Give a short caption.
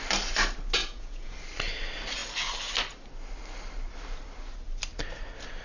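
Scattered light clicks and rustling of small tools being handled: a drill bit being taken from its plastic packet and a hand pin vice being worked to change the bit.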